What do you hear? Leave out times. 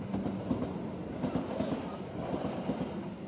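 Diesel-electric locomotive passing close by.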